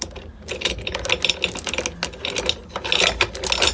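A test piece of 8 mm galvanized calibrated anchor chain clinking as it is worked by hand into the gypsy of a Simpson Lawrence Horizon 1500 windlass, to check that the chain fits. Irregular light metallic clicks, busiest about three seconds in.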